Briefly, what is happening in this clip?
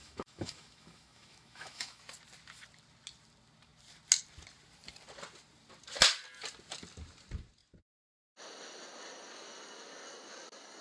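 A run of sharp knocks, clicks and clatters from someone moving fast in tactical gear.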